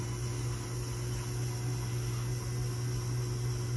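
A steady low hum over a constant hiss, unchanging throughout.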